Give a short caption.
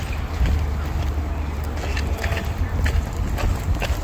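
Footsteps scuffing and crunching on a dirt path, with irregular sharp clicks, over a constant low rumble from the handheld phone's microphone.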